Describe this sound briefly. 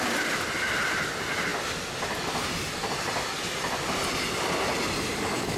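Container wagons of a long freight train rolling past at speed, their wheels beating out an even clickety-clack over the rail joints.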